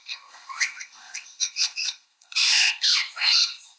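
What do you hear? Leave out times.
Adult male Indian ringneck parakeet chattering in a string of short, high squeaks and chirps.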